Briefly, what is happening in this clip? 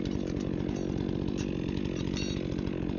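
Stihl MS 400 C two-stroke chainsaw revving up and down.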